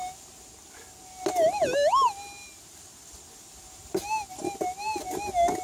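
Minelab GPZ 7000 metal detector holding a steady threshold hum, then breaking twice into a warbling target signal that wavers up and down in pitch: first about one and a half seconds in, then again from about four seconds. Each signal follows a sharp tap as a plastic scoop of dirt is passed over and emptied onto the coil. The signals are the detector answering to a small gold piece in the scooped dirt.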